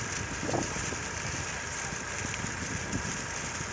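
Diesel engine running steadily, driving the pump of a newly bored tube well that is now bringing up water.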